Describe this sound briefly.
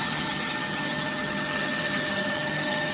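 Hart 6-gallon, 5 HP stainless steel wet/dry shop vac running steadily, a rush of air with a steady motor whine over it, as its hose nozzle picks up sawdust.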